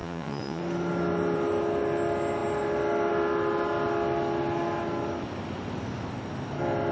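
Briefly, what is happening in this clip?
Nathan K5LL five-chime air horn on an LIRR EMD DE30AC diesel locomotive sounding for a grade crossing.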